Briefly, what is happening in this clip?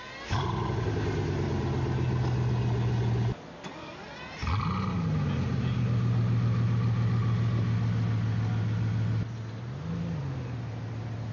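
Bugatti Veyron Grand Sport Vitesse's quad-turbo W16 engine being started: a short rising crank whine.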